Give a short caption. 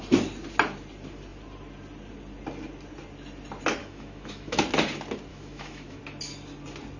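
Hard plastic body parts of a toy ride-on motorbike being handled and pressed into place: scattered knocks and clicks.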